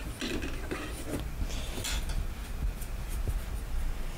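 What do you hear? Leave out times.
Thin laser-cut wooden paint-rack parts tapping and scraping lightly against each other as a slotted support strip is fitted onto the shelves: faint scattered clicks.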